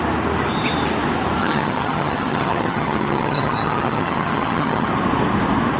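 Steady wind noise on the microphone, a low, even rush. A bird chirps faintly a few times, about a second in and again around three and a half seconds in.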